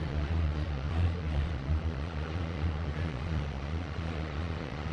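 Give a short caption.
New York subway train running across the bridge, heard from inside the car: a steady low rumble of wheels on track.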